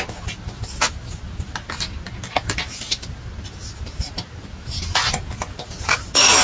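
Pages of a large photobook being turned by hand: faint paper rustles and light clicks of fingers on the pages, with one louder rustle of a page turn about six and a half seconds in.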